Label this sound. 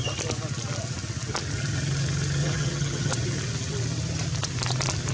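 engine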